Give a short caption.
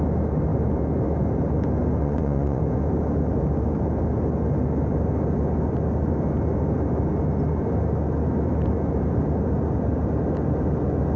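Airliner cabin noise in flight: the steady, even noise of the engines and airflow, strongest in the low range, with a faint steady hum underneath.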